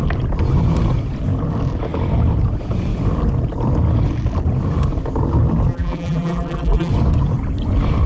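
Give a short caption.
Small waves lapping and slapping against a plastic kayak hull in an uneven rhythm, with a few sharp clicks scattered throughout.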